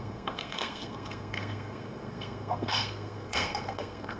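Kitchen handling sounds: a few light clicks and knocks as a cream carton and a glass measuring cup are handled and set on a stone counter, the sharpest knock about three and a half seconds in. Heavy cream is then poured from the measuring cup into a stainless steel bowl, over a faint steady hum.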